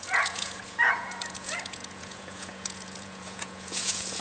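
A man retching over a gallon jug after chugging chocolate milk: two short strained heaves about a second apart near the start and a weaker one after, then a spatter of vomit into the jug near the end.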